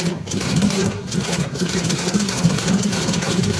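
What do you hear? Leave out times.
Automatic PCB component insertion machine running.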